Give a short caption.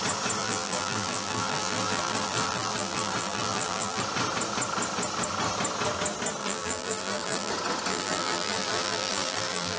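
Electric peanut-chopping machine running steadily, its belt-driven cutter chopping peanuts into topping, with a fast, even rattle.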